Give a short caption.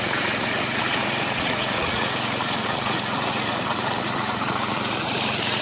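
A steady engine hum runs throughout under a loud rushing hiss.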